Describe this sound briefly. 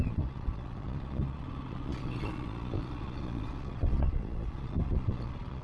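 Motorcycle engine running steadily at low speed on a rough dirt track.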